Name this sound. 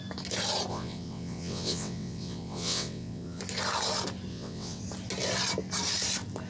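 spatula stirring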